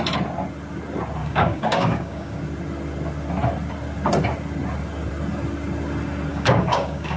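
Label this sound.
excavator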